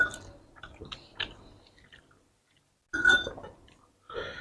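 Two people chewing mouthfuls of roti canai soaked in curry gravy, in a few short bursts with a quiet gap of about a second and a half in the middle.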